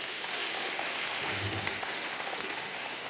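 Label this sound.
applause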